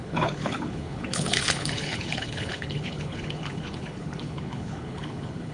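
Hot water pouring in a thin stream from a water dispenser's hot tap into a plastic mug, filling it.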